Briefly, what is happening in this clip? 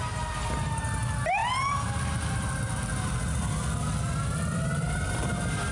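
Several emergency sirens wailing at once, their pitch slowly rising and falling.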